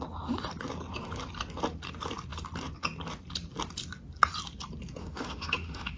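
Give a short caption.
Close-miked chewing and biting of boiled beef rib meat and vegetables: wet mouth clicks and smacks throughout.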